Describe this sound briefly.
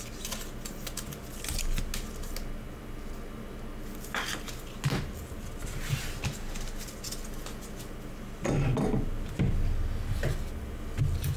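Trading cards and their pack wrappers being handled on a table: scattered sharp clicks and short scraping sounds at irregular intervals, with a few soft knocks.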